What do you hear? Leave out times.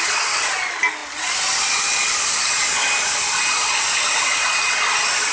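Corded electric drill spinning an abrasive wheel against an aluminium motor housing, a steady high whine with a gritty hiss.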